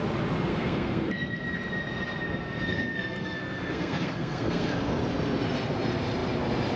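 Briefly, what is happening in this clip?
Jet aircraft passing overhead: a steady rumbling hiss with an engine whine that slowly falls in pitch.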